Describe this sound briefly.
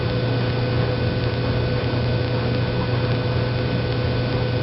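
Steady low electrical hum with a fainter steady higher tone above it, broken only by a few faint, light ticks.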